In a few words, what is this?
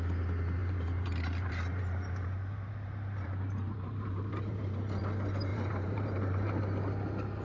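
bulldozer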